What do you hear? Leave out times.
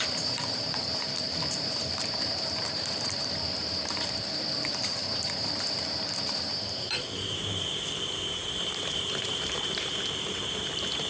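A silicone whisk stirring a thick, creamy ice-cream base in a glass mixing bowl, soft and quiet, with a few sharp clinks against the glass.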